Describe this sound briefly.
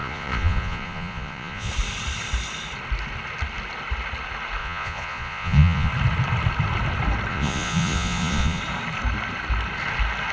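Bubbling and gurgling heard underwater: a scuba diver's regulator breathing.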